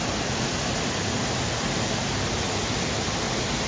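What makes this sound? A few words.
waterfall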